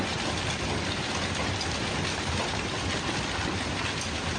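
Hailstones pelting a lawn and a brick patio: a steady, dense hiss thick with small clicks of stones striking the ground.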